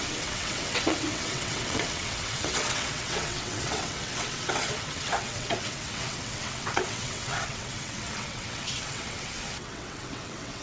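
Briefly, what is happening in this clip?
Cauliflower and minced chicken sizzling in a frying pan while a wooden spatula stirs it, with many short scrapes and clicks of the spatula against the pan.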